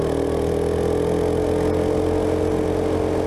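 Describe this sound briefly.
Go-kart engine running at speed. Its pitch dips and climbs as the kart slows for corners and accelerates out again, with wind noise over the onboard microphone.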